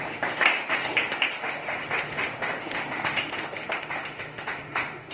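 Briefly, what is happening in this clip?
Applause.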